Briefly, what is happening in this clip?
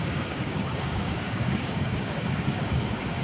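Muddy floodwater in a swollen river rushing past, carrying debris: a steady, loud rush of churning water.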